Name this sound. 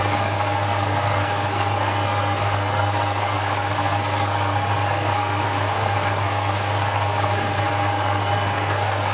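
lathe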